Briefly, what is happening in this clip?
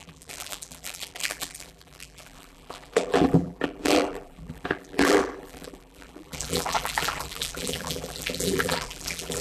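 Kitchen prep sounds.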